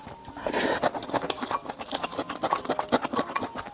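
Close-miked eating sounds: a wooden spoon scraping and clicking against a glass bowl, with chewing and small mouth clicks, in many short sharp ticks.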